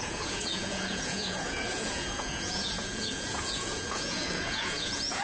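Small birds chirping, many short scattered chirps, faint over a steady outdoor background hiss.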